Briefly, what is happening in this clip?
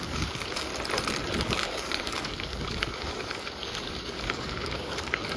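Steady crackling, crunching noise of movement along a gravel path, with scattered clicks and occasional low bumps.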